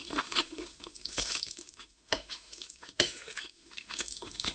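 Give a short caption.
Close-miked wet chewing of saucy black bean instant noodles.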